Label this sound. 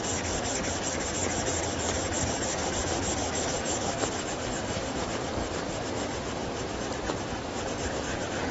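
stylus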